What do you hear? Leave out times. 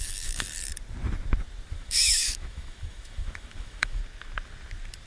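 A fly reel's clicker ratcheting in three bursts as line is run on or off the reel.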